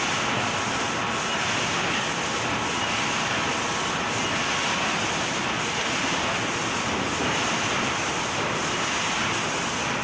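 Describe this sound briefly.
Steady machine noise of a bag packing line running, belt conveyors and a robotic case packer.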